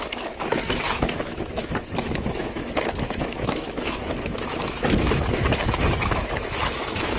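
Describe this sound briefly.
Lapierre Zesty full-suspension mountain bike descending rocky singletrack: tyres crunching and skipping over loose stones, with a constant clatter of small knocks and rattles from the bike.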